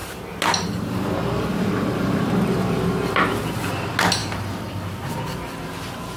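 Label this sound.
rolling pin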